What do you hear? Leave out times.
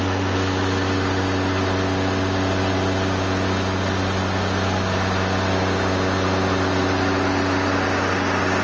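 Seaplane's propeller engines running steadily in flight, heard from inside the cabin: a loud, even low hum with several fixed tones above it.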